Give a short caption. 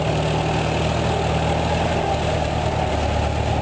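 Early-1950s Farmall M tractor's four-cylinder engine running steadily at a low, even speed while the tractor is driven along.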